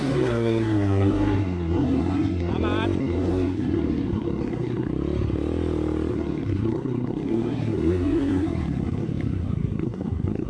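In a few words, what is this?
motorcycle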